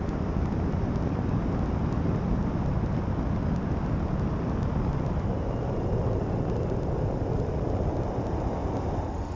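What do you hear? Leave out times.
Wind rushing over a camera mounted outside a Cessna 152 in flight, mixed with the steady running of its engine and propeller.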